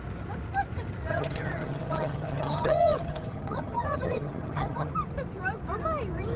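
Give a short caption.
Automatic car wash brushes and water spray heard from inside the car as a steady low rush over the bodywork, with short excited voice calls over it.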